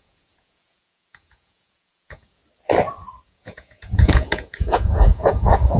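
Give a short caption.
Crackling rustles of a plastic sack being handled and lifted.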